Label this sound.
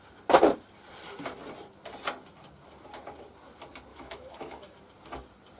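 router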